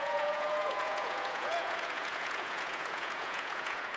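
Wedding congregation applauding steadily, with a few voices whooping and cheering in the first second or two.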